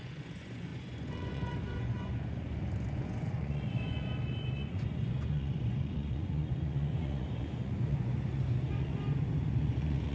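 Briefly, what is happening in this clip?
Busy street traffic: motorcycle and car engines running close by.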